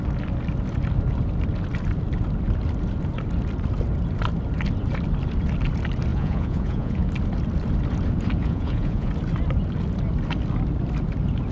興達港遊艇碼頭, Qieding Dist., Kaohsiung City - At the marina
At the marina, Plane flying through, Bird call, Sound of the waves
Zoom H2n MS+XY